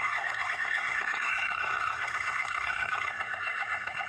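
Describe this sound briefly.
Domestic canary singing.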